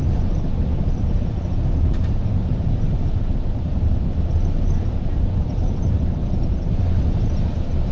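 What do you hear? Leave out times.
Inside a moving New Flyer city bus: the steady low drone of the engine and drivetrain mixed with road noise, with a few faint rattles.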